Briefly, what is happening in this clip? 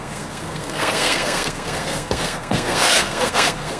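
Long cardboard shipping box being handled and its flaps worked open: scattered scrapes and rubs of cardboard.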